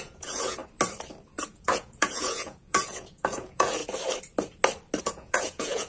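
Steel spoon stirring dry powder in a metal pan, with rapid, irregular clinks and scrapes of the spoon against the pan and a few longer scrapes.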